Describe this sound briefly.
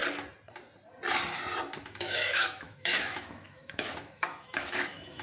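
A metal spoon stirring and scraping thick spinach paste around a metal kadhai.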